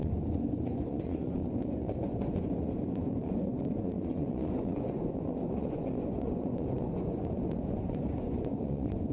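Running noise of a narrow-gauge train heard from on board as it crosses a wooden trestle: a steady low rumble with faint, scattered wheel clicks.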